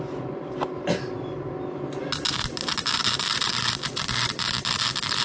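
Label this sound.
welder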